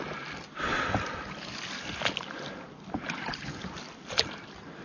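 Oars of an inflatable boat rowing through shallow, algae-choked marsh water: the wash and splash of the strokes, with a louder surge of water about a second in and a few short clicks or drips after it.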